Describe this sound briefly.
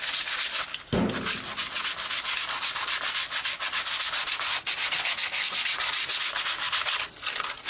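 Sandpaper rubbed by hand over the glossy blade of a graphite hockey stick: fast, scratchy back-and-forth strokes that roughen the finish so a coating will bond. The strokes stop briefly a few times.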